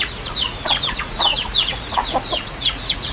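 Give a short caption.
A flock of chickens: chicks peeping almost without pause in quick, high, falling notes, with hens clucking now and then beneath.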